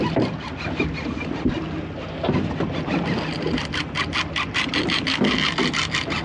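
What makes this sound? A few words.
fishing reel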